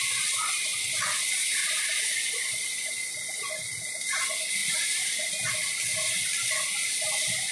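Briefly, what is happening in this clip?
Onions and freshly added ground spices sizzling in hot oil in an aluminium karahi, with a metal spatula clicking and scraping against the pan as it stirs.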